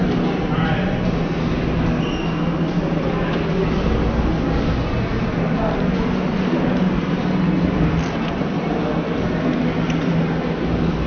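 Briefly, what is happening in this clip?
Busy indoor shopping-mall ambience: a steady low hum under the background murmur of people's voices, with no single sound standing out.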